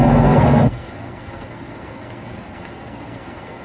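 Engine drone from a farming video played back through the truck radio's speakers, loud and steady, cutting off abruptly about a second in. After that only a quiet, steady low hum remains.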